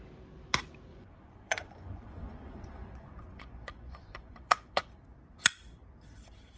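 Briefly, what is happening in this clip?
Metal parts of a scooter's variator clinking and scraping as they are handled and slid onto the crankshaft: a scattered series of sharp clicks.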